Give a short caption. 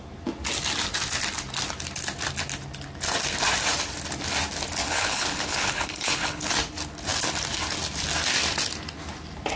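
Packaging being handled, crinkled and torn open by hand, in irregular rustling bursts.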